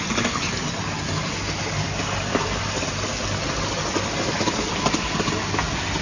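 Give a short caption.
Scattered footsteps on a hard floor over a steady background hiss.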